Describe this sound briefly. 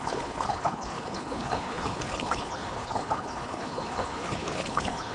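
Landing net dipped into pond water and lifted out.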